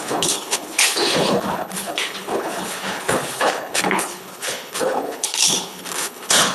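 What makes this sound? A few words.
honey extractor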